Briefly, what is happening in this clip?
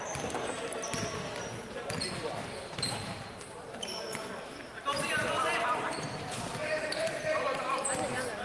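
Basketball bouncing on a hardwood court during play, with indistinct voices of players and onlookers calling out, echoing in a large sports hall.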